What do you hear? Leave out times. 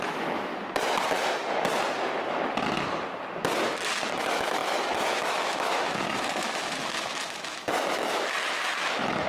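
Fireworks display: a dense, continuous barrage of aerial shell bursts and crackling.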